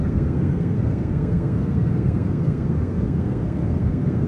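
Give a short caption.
Steady cabin noise of a Boeing 787 airliner in flight: a low rumble and rush of engines and airflow with no breaks, heard from inside the cabin by a window seat.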